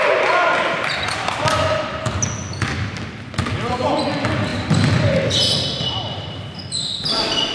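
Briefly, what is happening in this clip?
Basketball game in a large gym: the ball bouncing on the hardwood floor, short sharp impacts and squeaks, and players' voices calling out, all echoing in the hall.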